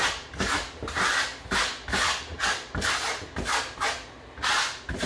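Spatula scraping concrete-effect plaster across a plywood board in short repeated strokes, about two a second, as the wet coating is spread and blended. There is a brief pause about four seconds in, then one louder stroke.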